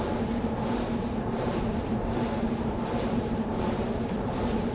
Leros, Griechenland - Wind Energie
Nahaufnahme
Mai 2003
Leros, Greece, 2 May 2003, 16:55